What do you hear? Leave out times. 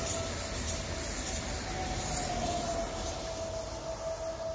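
Stadler FLIRT 3 electric multiple unit passing and running away round a curve. Its rolling rumble and hiss fade steadily.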